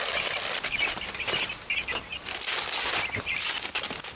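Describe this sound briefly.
Masking tape and paper being peeled and torn off a freshly painted truck's windows: a string of short rips and crinkles. Birds chirp in the background.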